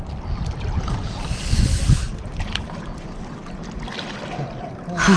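Water splashing as a person wades into a lake, with one louder splash about one and a half seconds in, over wind rumbling on the microphone. A short vocal exclamation near the end.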